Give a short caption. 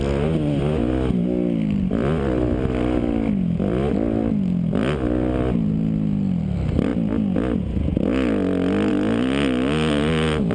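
Yamaha YZ250F motocross bike's four-stroke single-cylinder engine, heard from the rider's helmet, revving up and falling off again and again as it is ridden hard around the track.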